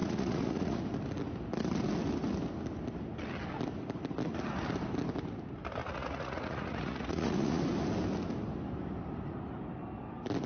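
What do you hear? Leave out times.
Fireworks display going off in a dense continuous barrage of crackling and bangs, swelling in several waves.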